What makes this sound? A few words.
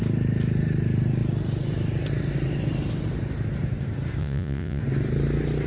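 vehicle engine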